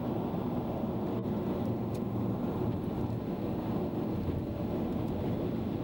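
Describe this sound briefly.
Steady low rumble of tyre and road noise with the engine underneath, heard inside a car's cabin at motorway speed.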